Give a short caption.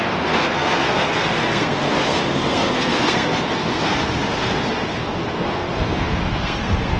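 Twin-engine jet airliners at takeoff power: the Rolls-Royce Trent XWB engines of a Qatar Airways Airbus A350 as it climbs away.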